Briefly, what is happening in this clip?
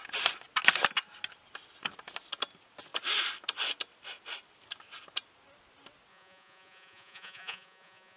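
Footsteps crunching through dry leaf litter and twigs: irregular sharp clicks and crackles.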